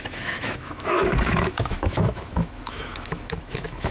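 Handling noise of plastic slot-car track pieces and the camera being moved: a cluster of knocks and rustles starting about a second in, then a quick run of small sharp clicks near the end.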